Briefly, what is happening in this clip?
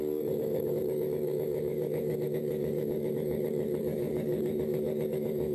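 Motorcycle engine running steadily.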